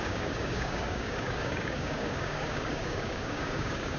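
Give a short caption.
Steady rushing outdoor background noise, even and unbroken, with no distinct events standing out.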